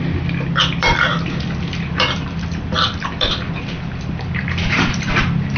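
Metal fork clinking and scraping on a ceramic plate of buckwheat, with quiet chewing between the clicks. The sharpest clink comes about a second in, over a steady low hum.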